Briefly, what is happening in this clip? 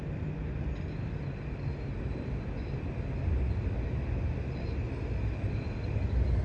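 Metro-North commuter train horn sounding one short blast, over the low rumble of trains.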